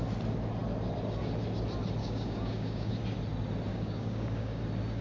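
Steady low background rumble, with a few faint high chirps about two to three seconds in.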